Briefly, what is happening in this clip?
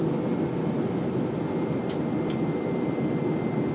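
Steady cabin noise of a jet airliner in flight, heard at a window seat beside the wing: a constant drone of engines and rushing air, with a faint steady high whine above it.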